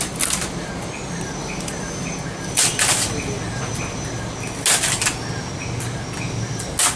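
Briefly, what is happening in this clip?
Coconut-shell charcoal fire under a wok being fanned and tended: scattered sharp cracks and flaps, some in quick clusters of three or four.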